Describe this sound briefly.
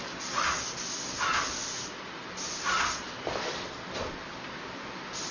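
Graco 390 airless paint sprayer's gun spraying paint in trigger pulls.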